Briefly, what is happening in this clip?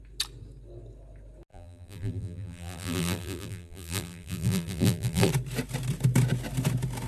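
A hand grabbing and crushing the powdery freezer frost heaped on a frost-covered bowl.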